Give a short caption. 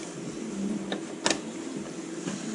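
Small steel engine parts clicking and clinking irregularly as they are handled and seated in an aluminium motorcycle crankcase half during gearbox assembly, over a steady low hum.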